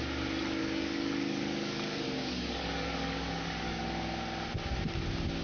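A large vehicle's engine running past, its pitch sinking slowly as it fades out about four and a half seconds in. A few low thumps follow near the end.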